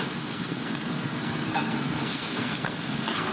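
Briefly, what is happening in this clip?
Wok cooking on a commercial gas wok burner: the burner and a running tap make a steady noise, and a bamboo wok brush and metal ladle scrape and knock on the wok.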